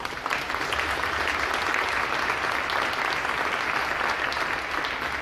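Audience applauding: a crowd of many hands clapping, breaking out suddenly and holding steady.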